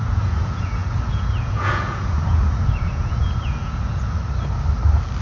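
Open-air ballfield ambience between pitches: a low, uneven rumble with a few faint, short bird chirps, and a brief soft rush of noise about two seconds in.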